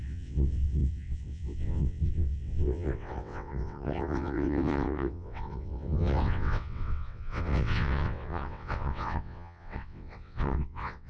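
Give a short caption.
Water noise on a camera in the sea.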